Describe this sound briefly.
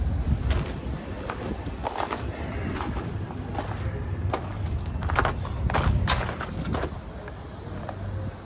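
Footsteps crunching on gravel, irregular and uneven, over a low steady rumble.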